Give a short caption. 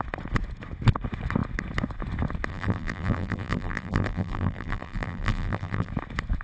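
A dog running with a GoPro HD Hero2 camera strapped to its back. The camera picks up a rapid, unbroken clatter of knocks and rubbing as each stride jolts it.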